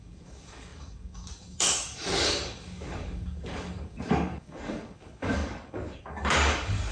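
Footsteps on a concrete floor and a backpack rustling as it is shouldered, with a few sharp knocks; the loudest, about six and a half seconds in, is the wooden door's latch being worked as the door is opened.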